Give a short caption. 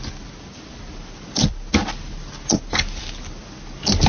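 Fingers pressing and kneading glossy slime, trapped air popping out in sharp, wet clicks and pops.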